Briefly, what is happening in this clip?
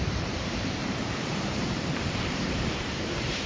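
Strong wind buffeting the microphone.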